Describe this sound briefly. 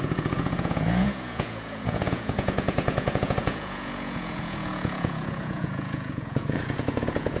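Trial motorcycle engine worked at low speed over rocks.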